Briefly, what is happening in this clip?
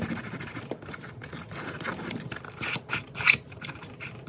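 Acetone-soaked cotton ball rubbed and scrubbed over the leather of a ballet flat, deglazing it: an irregular scratching and scraping as the factory finish comes off in crumbly bits.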